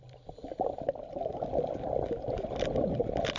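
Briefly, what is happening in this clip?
Scuba diver breathing through a regulator underwater.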